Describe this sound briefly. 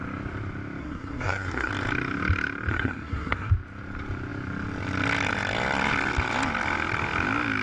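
Honda TRX450R race quad's single-cylinder four-stroke engine revving up and down hard under race throttle, with frequent knocks and rattles from the machine crossing rough ground.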